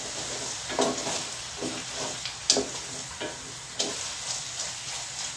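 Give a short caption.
Wooden spoon stirring flour into caramelized onions in a hot enamelled cast-iron pot, making a roux: irregular scraping strokes of the spoon over a soft, steady sizzle.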